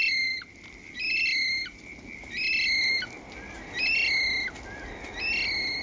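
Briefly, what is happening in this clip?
Kiwi calling.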